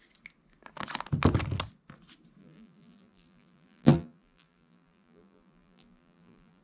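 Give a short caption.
Glass bottles and their caps being handled on a desk while fragrance oil is decanted: scattered sharp knocks and clinks as bottles are set down, with rattling and rustling handling noise in between.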